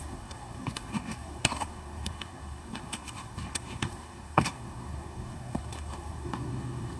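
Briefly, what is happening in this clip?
Light, irregular clicks and taps of metal tweezers picking up and setting down tiny lock pins in a pin tray.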